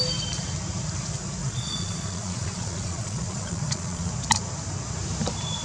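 Outdoor forest ambience: a steady low rumble and a high insect-like hiss, with short, high chirps scattered through and one sharp click a little past halfway.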